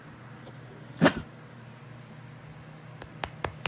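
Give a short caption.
Dog barking.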